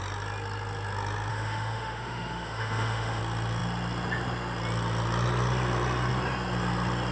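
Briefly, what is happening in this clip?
Kubota M6040 SU tractor's diesel engine running at a steady pitch as the tractor drives through brush with its front blade lowered. It grows steadily louder as it comes near.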